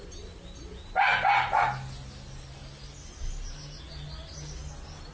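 A dog barking three times in quick succession, about one and a half seconds in.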